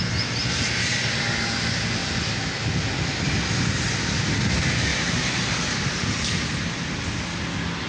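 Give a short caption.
Steady hum of road traffic from a nearby street, mixed with wind.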